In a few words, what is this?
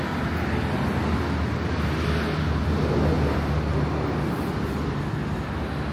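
traffic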